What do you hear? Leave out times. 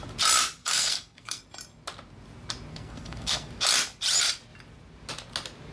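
Cordless drill with a 14 mm socket running in short bursts, spinning the nuts off a motorcycle's rear sprocket, with ratchet-like clicks and clinks of metal between the bursts.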